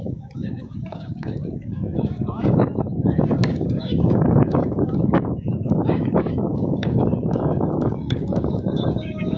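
Several men talking and calling at once, overlapping and indistinct, with a few scattered sharp clicks.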